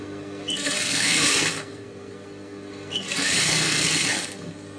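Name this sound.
sewing machine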